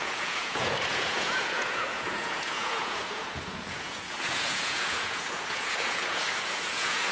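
Steady hiss of an ice hockey rink in play: skate blades scraping and carving the ice, with faint voices echoing in the arena.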